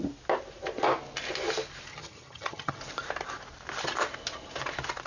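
Hands handling a plastic keypad wall switch and a small cardboard box: a few small clicks and knocks, the clearest about half a second in, then a run of light scraping and rustling in the second half.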